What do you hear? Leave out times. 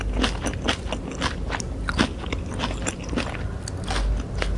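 Close-miked chewing of a Vietnamese fresh spring roll in rice paper, with crisp crunches and wet mouth clicks.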